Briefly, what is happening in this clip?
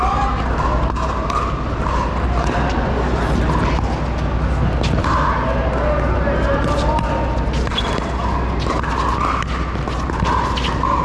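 Pickleball paddles striking a hard plastic pickleball, with the ball bouncing on the court: sharp pops scattered irregularly throughout, over a steady murmur of voices.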